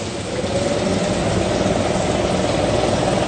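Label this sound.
range hood fan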